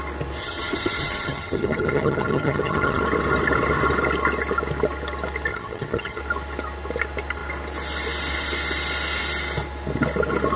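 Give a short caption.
Scuba diver breathing through a regulator underwater.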